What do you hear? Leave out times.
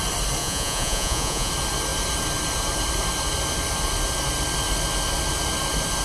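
Vacuum cleaner motor running steadily, a high whine over rushing air, drawing through a paper dust bag packed full; suction is considerably reduced.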